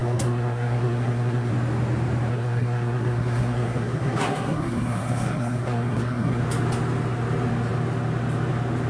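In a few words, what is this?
elevator pump motor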